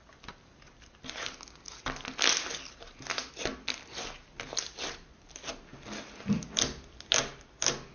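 Glossy slime with makeup mixed in, being stretched, folded and pressed by hand. It gives off a quick, irregular run of sticky clicks and crackles that starts about a second in.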